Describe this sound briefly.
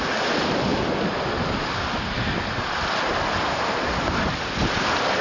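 Large whitewater rapids rushing loudly and steadily around a kayak, heard from right on the water.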